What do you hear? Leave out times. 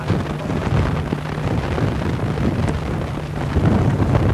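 Wind buffeting the microphone: an uneven rushing rumble over a steady low hum.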